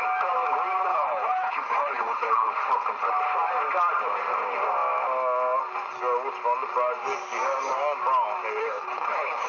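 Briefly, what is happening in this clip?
Several voices talking over one another through a thin, radio-like channel, too jumbled to make out words. Short steady tones at different pitches break in now and then.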